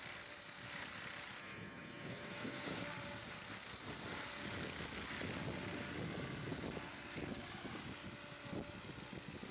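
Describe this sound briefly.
A Mikado Logo 600 electric radio-controlled helicopter in flight, with a steady high whine.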